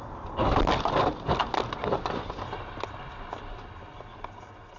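Car crash: a burst of loud crashing impacts and rattling starting about a second in and lasting about a second and a half, followed by a few lighter knocks, over a steady low vehicle rumble.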